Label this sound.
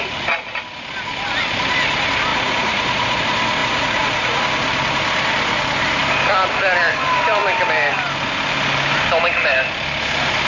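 fire truck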